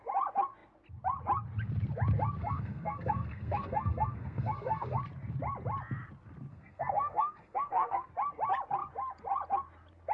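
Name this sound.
animal calls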